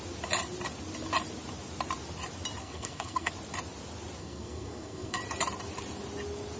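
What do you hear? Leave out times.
Metal utensil clinking and scraping against a small steel pot in irregular clusters of light clicks, as slices of bacon and salami are lifted out onto a bread roll.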